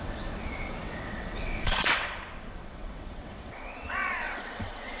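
A silenced air rifle fires once: a sharp crack followed a fifth of a second later by a second, fainter knock. About two seconds later a crow caws once.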